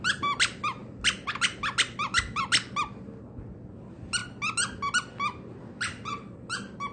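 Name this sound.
squeaky toy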